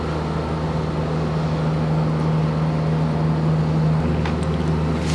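Steady low machine hum with no speech, shifting slightly about four seconds in.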